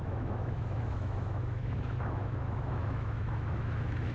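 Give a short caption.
Heavy wind buffeting on the microphone of a camera mounted on a moving sport motorcycle, with the bike's engine running underneath at a steady cruise.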